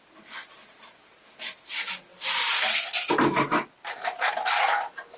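Rolled paper poster being pulled from a cardboard tube and unrolled: rustling and crinkling paper for about two and a half seconds, starting roughly halfway in, with a soft knock partway through.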